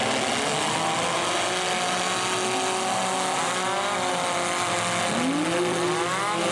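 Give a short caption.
Several demolition-derby car engines revving hard over and over, their pitches overlapping and sweeping up and down as the cars push against each other.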